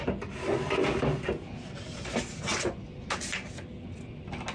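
A large craft scoring board and tools being fetched and set down on a work table: a cluster of knocks and clatter about a second in, then scattered lighter clicks.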